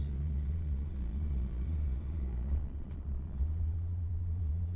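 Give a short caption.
Vehicle engine and road rumble heard from inside the cab while driving, a heavy steady low drone with the engine note rising and falling as the vehicle speeds up and slows.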